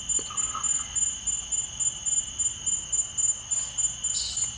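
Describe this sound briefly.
Crickets chirping steadily in a high, evenly pulsed trill, over a low steady rumble.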